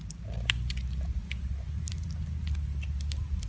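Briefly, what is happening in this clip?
Cooked crabs being eaten by hand: scattered small cracks and crunches of shell, with chewing.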